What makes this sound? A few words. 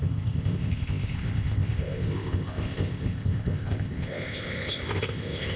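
auto-rickshaw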